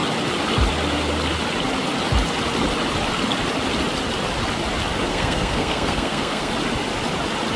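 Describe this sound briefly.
Small rocky forest stream rushing steadily over low cascades.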